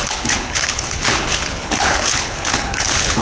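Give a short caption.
Chapati dough being kneaded and beaten by hand on a wooden board: an irregular series of knocks.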